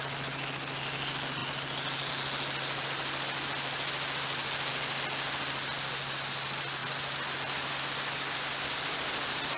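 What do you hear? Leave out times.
Helicopter in flight: a steady, loud drone of rotor chop and engine.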